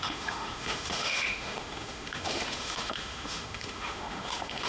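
A person chewing and biting food with a meal of fried rice and chicken, giving irregular small crunches and wet clicks.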